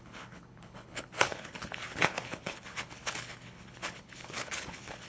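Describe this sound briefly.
A stack of US paper bills, $20s and $50s, handled by hand: flipped, rubbed and crinkled, giving crisp paper rustles and sharp snaps in irregular flurries.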